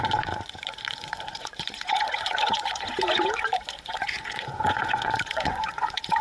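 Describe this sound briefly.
Underwater sound heard by a submerged camera: water rushing and sloshing in uneven swells.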